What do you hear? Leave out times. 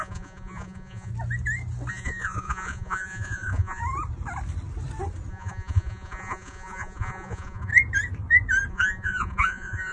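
Two-week-old Alaskan malamute puppies whimpering and squealing.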